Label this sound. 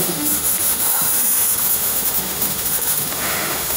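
pencil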